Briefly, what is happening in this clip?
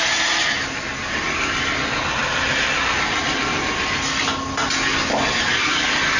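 Kitchen knife blade being ground on a sharpening stone.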